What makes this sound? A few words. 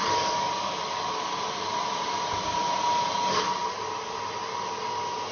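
hair dryer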